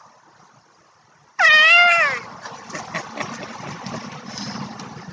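A domestic cat gives one loud meow about a second in, rising a little then falling away, lasting under a second. Afterwards comes softer rustling with scattered light clicks.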